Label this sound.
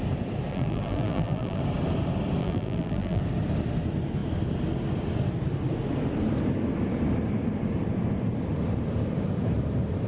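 car wash dryer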